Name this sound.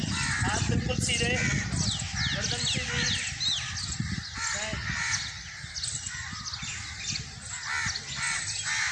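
crow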